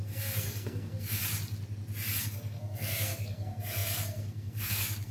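Broom sweeping the ground in steady strokes, about one swish a second.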